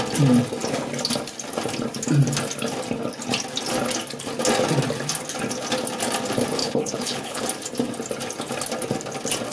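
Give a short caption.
Water running steadily from a tap into a stainless-steel sink.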